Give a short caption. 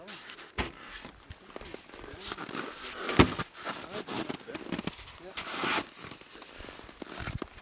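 Irregular knocks, scrapes and crunches of fish and gear being handled on snow, with scattered sharp knocks of uneven spacing.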